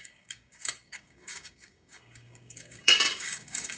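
Hands handling and rolling a filled egg roll on a ceramic plate: a few light taps and clinks against the plate, then a louder rustle about three seconds in.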